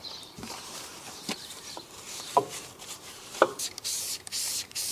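Detailing brush scrubbing a car's alloy wheel and brake caliper, a scratchy hiss of bristles, with three sharp knocks about a second apart as the brush and tools hit the wheel.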